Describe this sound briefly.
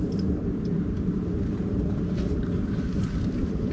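Steady low rumble of wind buffeting the microphone.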